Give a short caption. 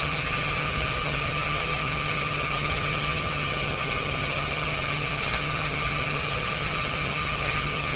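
Cab-interior sound of an ISEKI TJV semi-crawler tractor driving along at a steady speed: the diesel engine and drivetrain run evenly under a constant high-pitched whine. The owner finds the crawler-track noise a little concerning.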